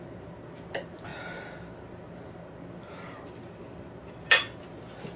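Metal fork clinking against a plate while eating: three sharp clinks, about half a second in, just past the middle (the loudest) and near the end.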